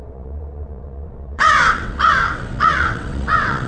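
A bird cawing: a run of about four short, harsh calls about 0.6 s apart, starting a little past one and a half seconds in, each falling in pitch and each fainter than the last, over a low steady rumble.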